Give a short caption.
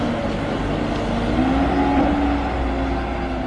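Multirotor drone's motors and propellers whirring in a steady tone that rises and falls in pitch as the throttle changes.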